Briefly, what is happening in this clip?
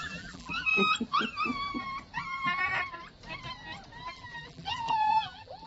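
A litter of seven-week-old Brittany puppies whining and yipping: many short, high-pitched cries that rise and fall and overlap one another.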